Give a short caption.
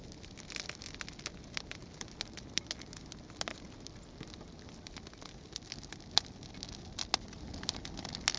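Campfire crackling: irregular sharp pops over a low rumble.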